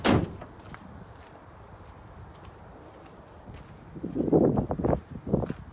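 The sliding side door of a Citroen Dispatch van being opened: a sharp clunk as the handle releases the latch, then, near the end, a louder stretch of rumbling and a few knocks as the door runs back along its track and catches open.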